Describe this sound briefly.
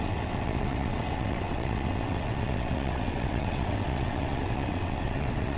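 Log truck's diesel engine running steadily with a deep hum while it drives the hydraulics of its self-loading knuckleboom crane.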